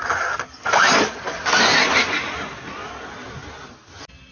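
Arrma Nero 6S BLX RC monster truck's brushless electric drivetrain accelerating away on loose dirt in three surges, with a rising motor whine and tyres spraying dirt. The sound fades as the truck pulls away, then cuts off abruptly about four seconds in.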